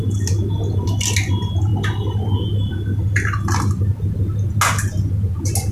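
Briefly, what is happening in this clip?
An egg being cracked and emptied into a bowl: scattered sharp taps and clicks of shell on the rim, with wet squishing as the egg slides in, over a steady low hum.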